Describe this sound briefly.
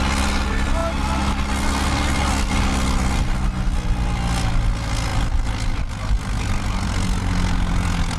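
Large diesel tractor engine running.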